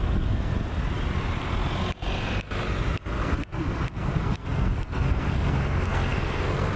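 Road traffic passing close by, with engine and tyre noise; a truck's low engine drone sets in over the last couple of seconds.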